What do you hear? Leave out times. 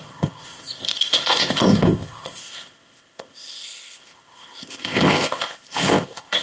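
Handling noise as a laminate flooring plank and a steel ruler are slid and set down on the floor: several bouts of rubbing and scraping with light knocks.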